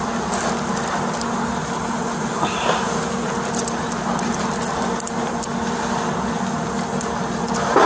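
Metal chain rattling and clinking in the hands as it is pulled and worked loose from a wooden fence, with a louder clank near the end, over a steady low hum.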